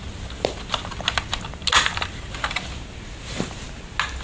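Plastic Lego bricks clicking and clattering as a built model is handled: a scattering of small light clicks, with one sharper click about two seconds in.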